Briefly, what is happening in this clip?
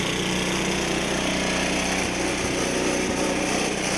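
1976 Ariens snow thrower's 5 hp Tecumseh HS50 single-cylinder engine running steadily under load as it blows snow.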